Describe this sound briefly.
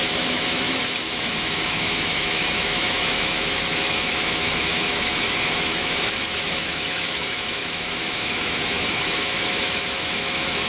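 Varkie SVA submersible horizontal sludge pump running steadily, pumping sludge: a constant mechanical hum under a steady hiss.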